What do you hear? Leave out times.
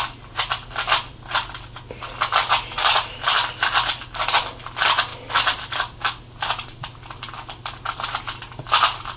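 3x3 Rubik's cube being turned fast by hand: quick runs of plastic clicking and clacking as the layers snap round, with brief pauses between runs.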